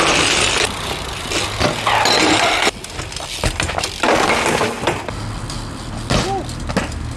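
BMX bikes ridden on concrete ledges and skatepark surfaces: bursts of scraping from grinds and slides, broken by sharp knocks and clatters of landings and bike impacts.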